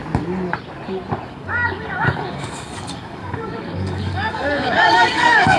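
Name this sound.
shouting voices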